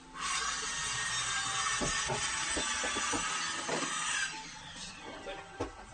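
A distant power saw cutting wood, running steadily and then winding down with a falling whine about four and a half seconds in. A few light knocks and clicks come from the plastic front bumper being worked loose.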